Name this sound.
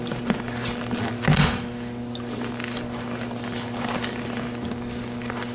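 book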